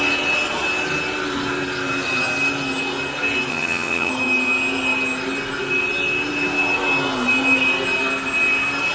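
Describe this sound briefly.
Upright vacuum cleaner running steadily while pushed back and forth over carpet, a high motor whine over a lower hum that wavers slightly in pitch with the strokes: pre-vacuuming dry soil out of the carpet before cleaning.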